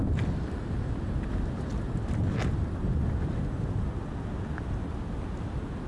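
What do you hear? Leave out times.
Beach pebbles crunching and clacking together.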